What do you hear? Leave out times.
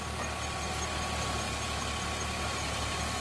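Massey Ferguson tractor's diesel engine running steadily, driving a Dashmesh paddy thresher through the power take-off as it threshes rice straw, with a fast, even low throb from the engine and a steady high tone over the machine noise.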